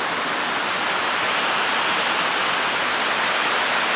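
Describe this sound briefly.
Strong wind rushing steadily through the conifer branches around an eagle nest, an even hiss with no calls standing out.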